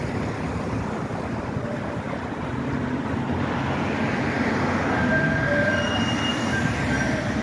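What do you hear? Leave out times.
Blue ZET TMK 2200 low-floor tram's wheels squealing on curved track as it approaches, with high squeals that come and go over a steady rumble of the tram and street.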